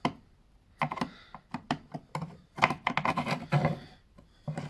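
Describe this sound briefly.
Scribing compass (a pencil scriber) run along a rough plaster wall against a pine frame post.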